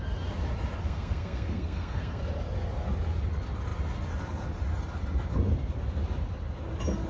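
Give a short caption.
Freight train's covered hopper cars rolling past with a steady low rumble of wheels on rail. Scattered clicks come over the rail joints, and short high wheel squeals sound several times.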